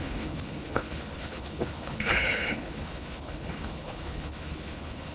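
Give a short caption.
Mechanical pencil graphite scratching on sketchbook paper in many short strokes and hatching lines, drawing a chain and shading.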